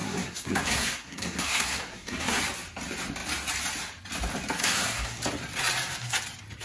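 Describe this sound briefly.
Hands tossing oiled butternut squash cubes in a metal roasting tray.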